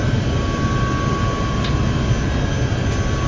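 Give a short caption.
Airbus A380 jet engines heard from inside the cabin while the airliner taxis.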